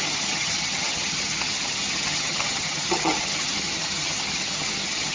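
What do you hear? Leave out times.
Chopped onion and garlic sizzling steadily in sunflower oil in a stainless steel pan, softening, with an occasional tap of a spoon.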